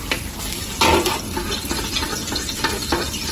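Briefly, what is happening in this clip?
Kitchen work sounds: a steady low hiss from frying or running water.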